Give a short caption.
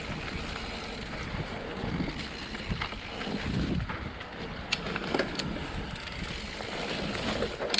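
Mountain bike riding a dirt trail: wind buffeting the microphone over the rolling tyres.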